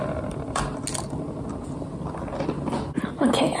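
A person biting into a cookie and chewing it, with two sharp crunches about a second in.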